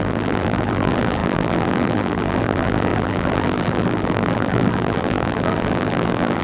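Steady rushing noise of an assembly-line workshop, with a faint low hum underneath; it breaks off for an instant near the end.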